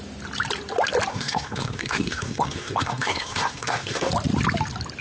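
A hand swishing and splashing in a plastic tub of water while rinsing a small plastic toy, with lots of small drips and plops, starting about half a second in.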